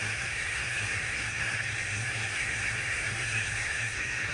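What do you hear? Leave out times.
Kawasaki ZZR 1400's inline-four engine running steadily at cruising speed, mixed with wind and road noise from the moving motorcycle. Steady and loud, with no marked revving or gear changes.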